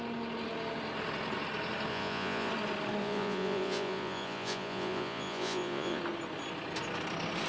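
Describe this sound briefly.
John Deere 6330 tractor engine running as the tractor drives across a hay field, heard from inside the cab as a steady drone, its note drifting slightly up and down.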